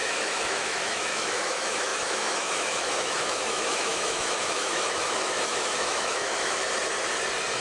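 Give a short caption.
Handheld hair dryer blowing steadily while drying hair.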